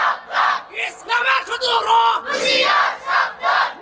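Speech: a man preaching in a loud, raised, impassioned voice through microphones.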